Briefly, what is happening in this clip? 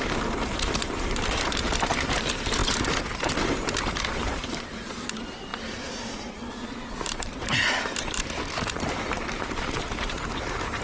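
Mountain bike riding fast down a dirt and loose-stone trail: steady tyre noise with frequent short clatters and knocks from the bike over bumps.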